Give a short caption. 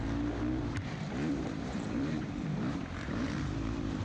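KTM dirt bike engine revving up and down hard at race pace, heard from a helmet-mounted camera.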